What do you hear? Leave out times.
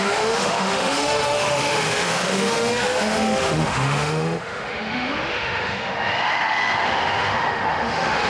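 Drift cars sliding in tandem: high-revving engines rise and fall in pitch again and again while the rear tyres squeal and skid.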